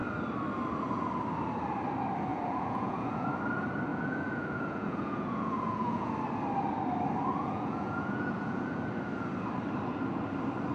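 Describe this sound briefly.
Steady traffic noise.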